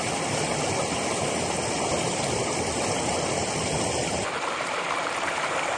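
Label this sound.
river rapids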